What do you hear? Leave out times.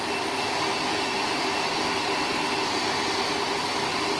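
Electric countertop blender motor running steadily at full speed, blending a liquid chili, garlic and lime dipping sauce.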